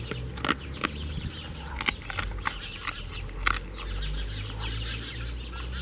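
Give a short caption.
A large dog chewing and crunching raw meat and bones.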